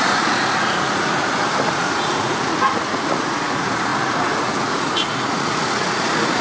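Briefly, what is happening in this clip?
Motorcycle ride through dense city traffic: the bike's engine and the surrounding cars and scooters make a steady traffic noise, the engine note rising and falling.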